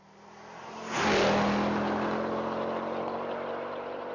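A car engine sound swells to a loud rush about a second in, then holds a steady note while it slowly fades.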